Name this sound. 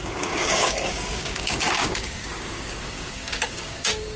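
VCR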